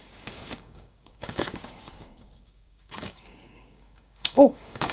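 Stiff cardstock journaling cards rustling and sliding against each other as a stack is handled and a card is turned over, in several short bursts.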